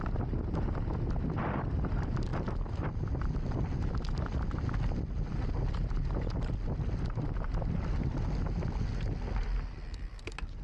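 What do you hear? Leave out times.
Mountain bike ridden hard over rough trail, with wind buffeting the camera microphone in a constant rumble and the bike rattling and knocking over the bumps.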